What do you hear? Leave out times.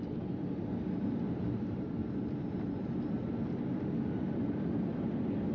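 Airbus A330 cabin noise on the ground just after landing.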